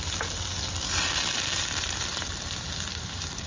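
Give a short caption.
Chopped onion sizzling in hot oil in an enamel pan as it fries golden.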